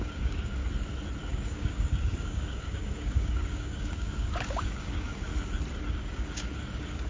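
Low rumbling and sloshing of muddy water as an arm gropes in a flooded eel hole, under a steady night chorus of frogs and insects holding several high tones. A brief falling squeak comes about four and a half seconds in, and a sharp click near the end.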